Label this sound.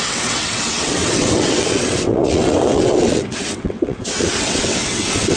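spray gun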